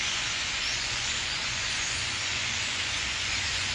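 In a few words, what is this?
cicada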